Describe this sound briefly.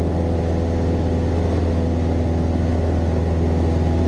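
Cessna 172N's four-cylinder Lycoming engine and propeller running steadily at cruise or climb power in flight, a loud even drone.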